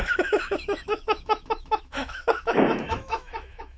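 Men laughing: a rapid run of ha-ha laughs that trails off near the end.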